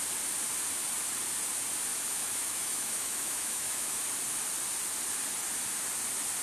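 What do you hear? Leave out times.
Water of a wide, low waterfall rushing over rock ledges: a steady, even rush that does not change.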